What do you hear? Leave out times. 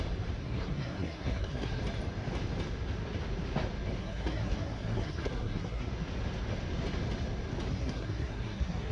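Passenger coaches of a long-distance express train rolling past: a steady rumble of wheels on rail with frequent clicks as the wheels pass over rail joints.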